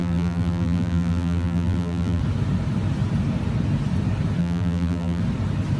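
Steady low rumble of an underground metro station platform, even in level throughout, with no train arriving or leaving.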